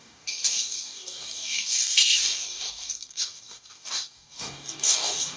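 Feet scuffing and crunching on loose gravel in short, irregular bursts during scuffling play-fighting. A low steady drone comes in near the end.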